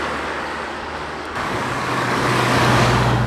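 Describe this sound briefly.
Classic cars driving past one after another, each engine note getting louder as the car approaches and fading as it goes away, over general road traffic noise.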